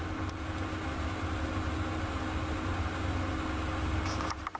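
Steady low mechanical hum with hiss, broken by a few sharp clicks near the end.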